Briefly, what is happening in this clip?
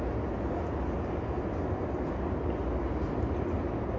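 E233 series 2000 electric commuter train running at speed, heard from inside the car: a steady, even rumble of wheels on rail.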